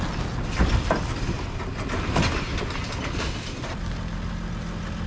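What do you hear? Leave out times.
Mercedes-Benz Sprinter 4x4 van's engine running steadily under load as it climbs a dirt trail pulling a loaded trailer.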